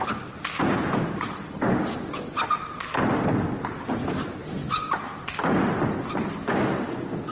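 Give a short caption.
Table tennis rally.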